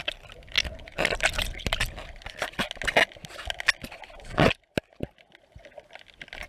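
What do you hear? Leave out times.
Water heard from underwater through a dropped GoPro's waterproof housing: muffled gurgling and sloshing with many sharp clicks and knocks against the housing.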